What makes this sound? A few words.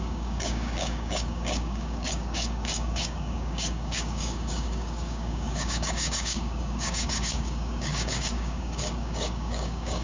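nail file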